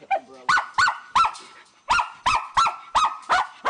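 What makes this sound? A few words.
dog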